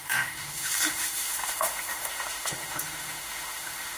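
Potato-starch-coated tofu cubes deep-frying in a small saucepan of hot oil, a steady bubbling sizzle. A few sharp clinks of a metal skimmer come over it, the loudest and ringing about a third of a second in.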